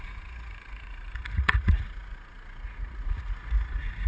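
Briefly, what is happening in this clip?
Skis sliding and scraping over thin, patchy snow with grass showing through, with a low wind rumble on the body-mounted camera's microphone.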